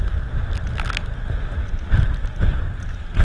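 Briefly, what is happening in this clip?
Rushing wind buffeting the microphone of a towed water tube as it skims the sea, a steady low rumble, with water slapping and splashing against the tube several times.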